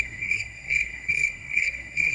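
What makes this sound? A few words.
cricket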